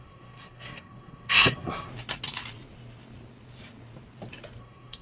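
Brief scraping and rubbing of a screwdriver, small circuit board and wire being handled and set down on a tabletop: a short cluster of scrapes about one and a half seconds in, the first the loudest, with a few faint ticks later against near silence.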